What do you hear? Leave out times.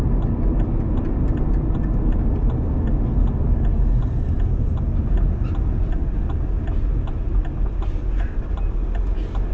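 Steady engine and tyre rumble from inside a moving car's cabin.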